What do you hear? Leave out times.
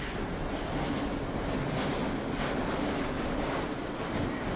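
London Underground 1992 Tube Stock car running through a tube tunnel, heard from inside: a steady rumble and roar of the wheels and chopper-controlled LT130 traction motors, with a steady low hum and frequent irregular clicks of the wheels over rail joints.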